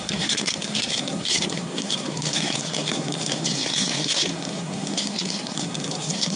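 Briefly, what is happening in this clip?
Hands handling a small, freshly caught largemouth bass and unhooking a jerkbait from it: irregular small clicks and wet pats over a steady hiss.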